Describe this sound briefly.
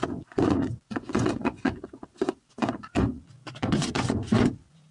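Metal tins of cat food being set down and stacked on a shelf.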